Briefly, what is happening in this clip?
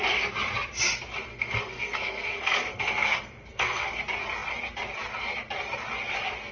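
A cooking utensil scraping and stirring around the inside of a pot, in repeated strokes.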